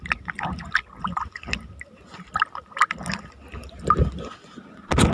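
Small splashes and drips of shallow seawater, with scattered light clicks of handling. A short, loud clatter comes about five seconds in.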